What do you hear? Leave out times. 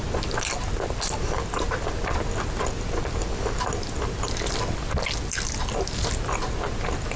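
Close-up eating sounds of a person eating curry and rice by hand.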